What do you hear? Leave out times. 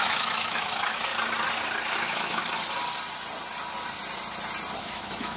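BSR-HX400C wood chipper running and chipping logs fed in on its conveyor: a loud, continuous mechanical grinding that swells in several louder stretches as wood passes through the drum.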